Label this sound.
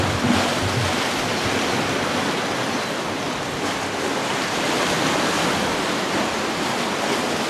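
ocean waves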